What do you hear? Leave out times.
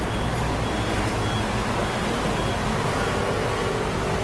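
Steady street traffic noise.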